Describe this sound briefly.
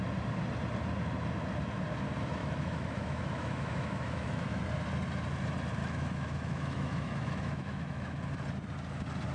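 New Holland TX32 combine harvester running steadily as it harvests, a continuous engine and threshing drone with higher tones that waver slightly up and down.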